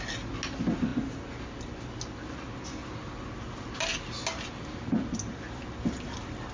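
Scattered light taps and scrapes of a plastic spatula against a sauce bowl and a glass baking dish as sauce is spooned and spread over macaroni, over a faint steady low hum.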